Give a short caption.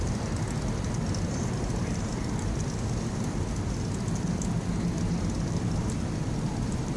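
Steady outdoor background noise, mostly a low rumble, with faint scattered ticks.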